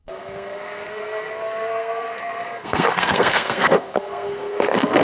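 A steady hum of several tones that rises slowly in pitch. From about three seconds in it is overlaid by knocks and rubbing from the phone being handled.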